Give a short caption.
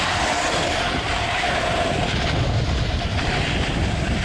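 Skiing or snowboarding gear sliding and scraping over packed snow on a run down a slope, with wind rushing over the microphone.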